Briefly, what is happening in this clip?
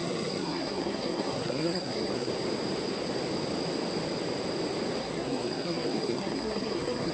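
Fast-flowing river water rushing over rocks: a steady, even rush that doesn't change, with two thin steady high-pitched tones above it.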